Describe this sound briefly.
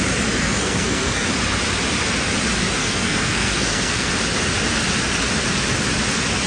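Fountain water jets splashing into a pool, a steady hiss of falling water.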